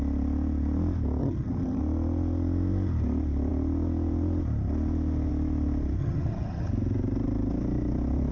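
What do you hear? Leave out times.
Enduro dirt bike engine heard from on the bike.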